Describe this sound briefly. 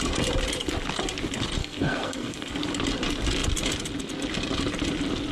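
Specialized Pitch mountain bike rolling along dirt singletrack.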